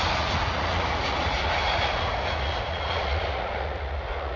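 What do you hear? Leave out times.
Airbus A340-600's four Rolls-Royce Trent 556 turbofans at takeoff thrust.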